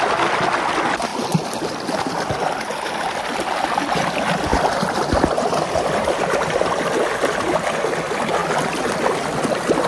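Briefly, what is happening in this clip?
Water rushing and gurgling in a steady flow through a breach in a beaver dam as the pond behind it drains.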